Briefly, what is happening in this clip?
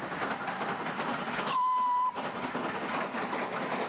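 Steam locomotive hauling a train of coaches as it approaches, a steady rumble of exhaust and wheels growing louder.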